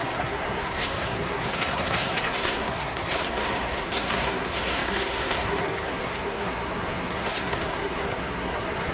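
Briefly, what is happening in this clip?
Pork and vegetables simmering in a stainless pot, with irregular spells of fine crackling and sizzling over a steady hum.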